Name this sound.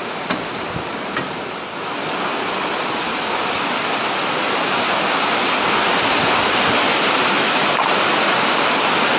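ambient noise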